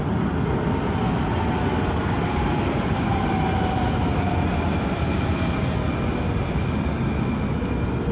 Soundscapes > Urban
outside-walking-metro
Outdoor walking ambience with metro, car, and people background noises.
ambiance, ambient, background, metro, walking